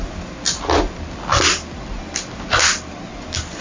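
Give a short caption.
Cardboard packaging box being worked open by hand: irregular short scrapes and rustles of cardboard sliding on cardboard.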